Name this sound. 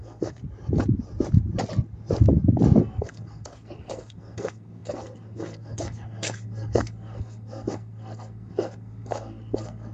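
footsteps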